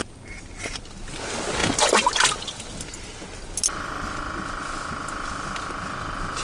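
Splashing and sloshing of water about one and a half seconds in as a small perch is let go into the water, then a click and a steady faint hum for the rest of the time.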